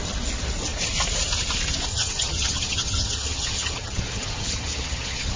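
Water spraying from the pinched end of a hose onto a motorcycle chain and sprocket, a steady hiss with light irregular splatter, rinsing off dirt that diesel has loosened.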